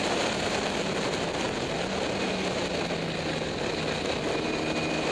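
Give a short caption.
Open racing car's engine running hard on track, heard from an onboard camera, its pitch climbing slowly and dropping back several times as it works through the gears, over heavy wind and road noise.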